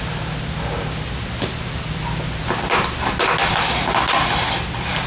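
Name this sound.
chewing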